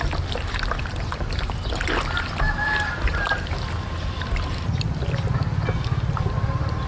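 Hands kneading and turning raw pig stomach in a sauce marinade in a plastic bowl: short, irregular wet squelches and slaps.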